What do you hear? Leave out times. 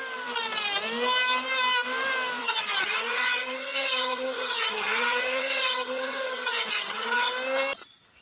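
Electric hand planer cutting wood.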